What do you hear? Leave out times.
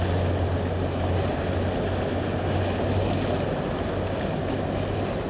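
Boat engine running with a steady low hum, over the rush of water and wind buffeting the microphone.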